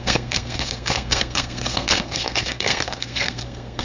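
A deck of tarot cards shuffled by hand: a quick run of card clicks and brushing slides that stops shortly before the end.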